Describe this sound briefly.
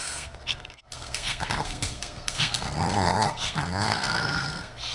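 A pug making a string of play noises to get a kitten to play.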